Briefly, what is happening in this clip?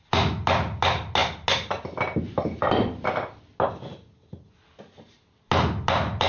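Knife being batoned through firewood to split kindling.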